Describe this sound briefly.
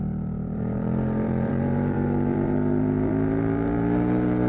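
KTM 1290 Super Duke R's V-twin engine accelerating hard through the gears: the pitch climbs and drops suddenly at each shift, several times over.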